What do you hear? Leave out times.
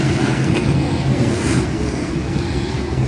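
Outdoor wind noise on a phone microphone, a steady low rumble, with faint sea ambience beneath it.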